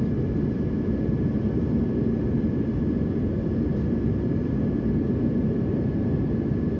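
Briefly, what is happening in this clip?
Cabin noise of an Airbus A330-300 climbing after takeoff, heard from a window seat over the wing: the jet engines' steady deep roar under climb power, with a thin high whine held over it.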